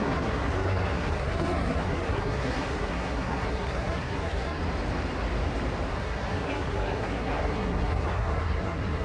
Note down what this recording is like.
heavy car traffic and trams plus footsteps, international city scapes and social ambiences